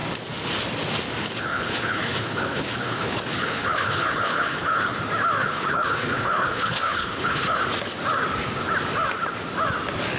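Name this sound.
crow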